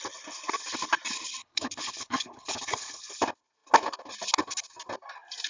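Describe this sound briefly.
Tap water running into a stainless steel sink in stretches that stop and start, as steel pots and dishes are rinsed by hand. Sharp clanks and knocks of metal and crockery come between the water sounds.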